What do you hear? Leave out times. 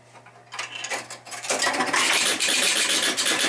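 A few light clicks.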